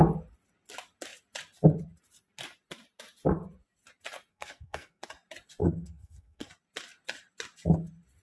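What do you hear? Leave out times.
A tarot deck being shuffled by hand: a rapid patter of card clicks.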